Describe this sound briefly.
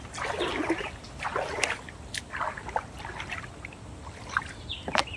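Hands paddling and splashing water beside a floating wheelbarrow tub.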